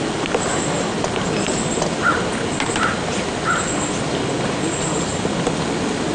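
Outdoor ambience: insects calling in short, repeated high-pitched bursts about once a second, with scattered sharp clicks, one much louder about two and a half seconds in.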